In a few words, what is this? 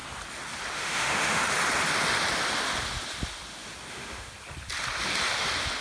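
ocean waves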